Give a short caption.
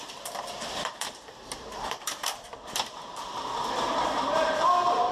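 Airsoft guns firing: clusters of sharp, rapid snapping shots come in several bursts, with shouting voices in between.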